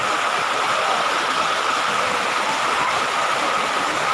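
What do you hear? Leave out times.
Steady hiss of rain falling, even and unbroken.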